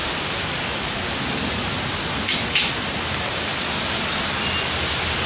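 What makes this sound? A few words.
click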